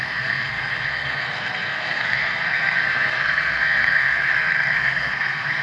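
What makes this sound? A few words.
model train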